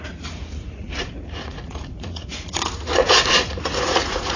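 Chef's knife slicing through the crispy breaded crust of an air-fried corn dog: faint scattered crackles at first, then louder crunching and scraping in the last two seconds, with a sharp tap about three seconds in.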